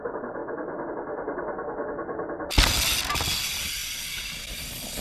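Mountain bike rattling and clattering as it rolls down a rocky trail, muffled. A little over halfway through, one sudden loud knock, after which an even outdoor hiss like wind takes over.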